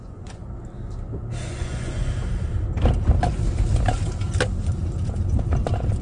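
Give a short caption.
Car being driven, heard from inside the cabin.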